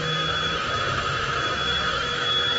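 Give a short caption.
Handheld UV bed vacuum cleaner running as it is moved over a bed sheet and pillow: a steady motor whine with a rushing hiss.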